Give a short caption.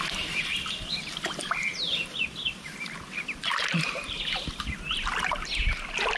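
Small birds chirping over and over.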